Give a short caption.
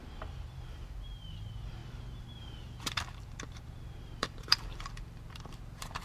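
Electrical wiring being pulled out of a scrapped machine: scattered sharp clicks and knocks over a steady low hum.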